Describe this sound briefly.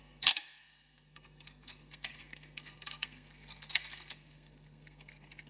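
Metallic clicks and clinks of a wrench and a steel fuel-line union nut as a high-pressure diesel injector line is loosened and unscrewed.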